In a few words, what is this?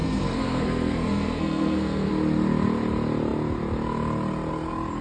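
vehicle engine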